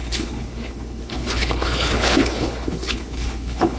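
Paper rustling and crinkling as a birthday present is unwrapped, quiet and irregular, with a short knock near the end.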